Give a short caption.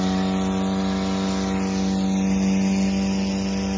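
Vehicle engine held at steady high revs during a burnout, with a steady hiss over it.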